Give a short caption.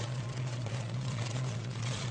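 Plastic bag crinkling and rustling as dry egg noodles are shaken out of it into a wok, with many small crackles over a steady low hum.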